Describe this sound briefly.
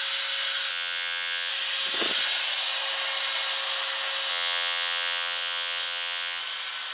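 A mini metal lathe spins up and runs.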